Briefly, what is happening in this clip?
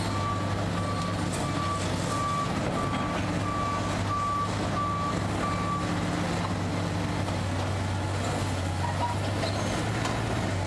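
Link-Belt hydraulic excavator's diesel engine running under changing load as it works demolition shears.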